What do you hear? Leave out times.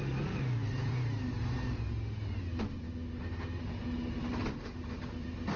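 Volvo S40 TWR Super Touring race car's engine running at a steady idle, heard from inside the cockpit.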